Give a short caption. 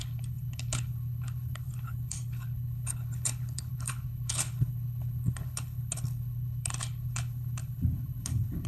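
Irregular clicks and small knocks of a folding knife and a KME sharpener's metal clamp being handled.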